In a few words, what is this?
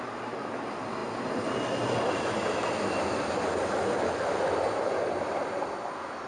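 street traffic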